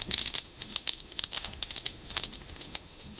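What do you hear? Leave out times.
Foil Maggi masala sachet crinkling in the hand as it is handled and emptied over the pan.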